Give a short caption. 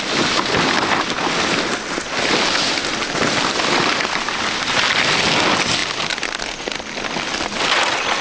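Large fan palm leaves rustling and crackling as they are handled and shifted, a dense, irregular stream of crisp crackles.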